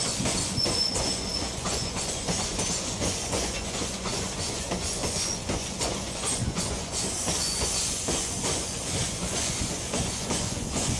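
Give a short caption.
Freight train of tank wagons rolling past at close range: a loud, steady rumble of steel wheels on rail with clickety-clack over the rail joints.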